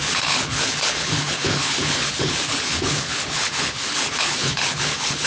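Cloth rubbing over a chalk-painted pine cabinet panel in repeated strokes, wiping back a wet blue colour wash.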